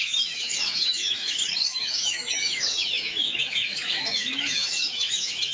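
Many caged oriental magpie-robins singing at once in competition: a dense, unbroken tangle of fast chirps, whistles and trills, with faint voices beneath.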